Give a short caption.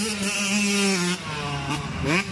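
Two-stroke motocross bike engine running hard, its pitch climbing and dropping several times as the rider works the throttle.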